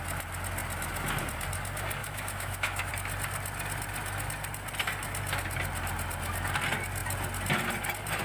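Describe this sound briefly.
Backhoe loader's diesel engine running steadily under hydraulic load while the backhoe arm digs, with scattered clanks and knocks from the bucket and arm.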